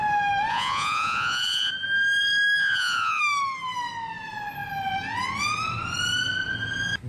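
Police car siren on a slow wail, sweeping down and up in pitch through about two full cycles, then cutting off abruptly near the end.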